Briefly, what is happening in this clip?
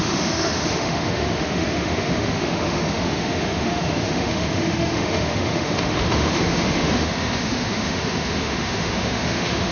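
Steady sizzling of food frying in hot fat.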